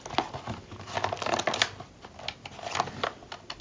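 Small cardboard toy box being handled and opened: light crinkling and tearing noises in several short clusters, with scissors cutting into the cardboard near the end.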